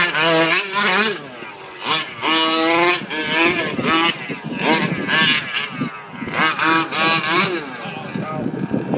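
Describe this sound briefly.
The small two-stroke gas engine of a 1/5-scale RC short course truck, revving up and down as it races around a dirt track.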